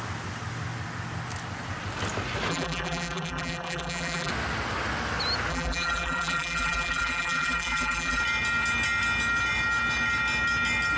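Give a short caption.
Nathan P5 five-chime air horn on an EMD GP9RM diesel locomotive sounding two long blasts.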